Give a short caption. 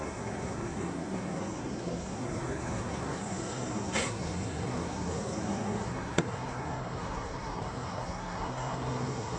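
Steady road and engine noise of a car travelling at freeway speed, heard from inside the car, with a low engine hum.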